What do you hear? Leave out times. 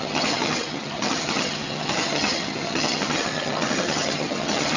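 Freight train running past, its wheels clattering over rail joints in a rapid, steady clickety-clack.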